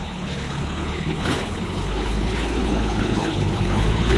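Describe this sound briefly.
Off-road trial buggy's engine revving hard in repeated bursts.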